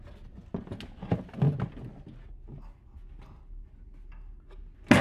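Irregular knocks and clunks of a plastic fuel tank being pushed up into a lawn mower's steel frame from underneath, with one louder thump near the end.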